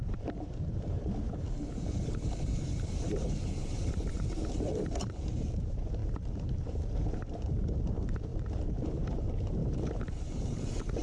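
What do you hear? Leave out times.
Wind buffeting a camera microphone during a mountain-bike ride: a loud, steady rumble, with a few short stretches of hiss and the odd sharp click.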